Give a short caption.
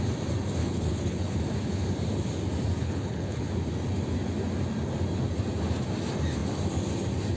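Freight train's gondola cars rolling past close by, a loud, steady rumble of steel wheels on the rails.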